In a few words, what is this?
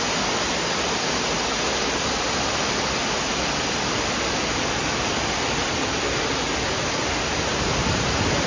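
waterfall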